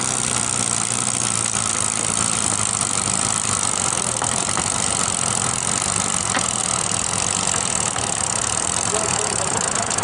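Steady hiss of steam from a small model steam locomotive with a double-acting oscillating-cylinder engine, with a few light clicks.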